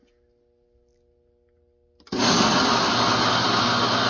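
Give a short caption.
A few faint clicks from the Ninja blender's control buttons.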